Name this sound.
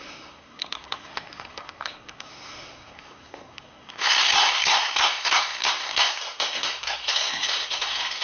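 toy gun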